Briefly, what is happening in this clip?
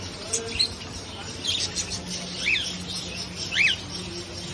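Flock of caged budgerigars chirping, many short overlapping chirps.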